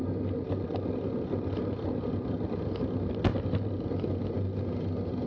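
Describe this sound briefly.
Wind and road noise on a bicycle-mounted action camera while riding, a steady low rumble with a few sharp knocks from bumps in the road.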